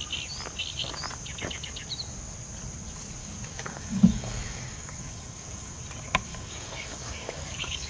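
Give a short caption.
Steady high-pitched insect trilling, with scattered bird chirps over it and a few short knocks.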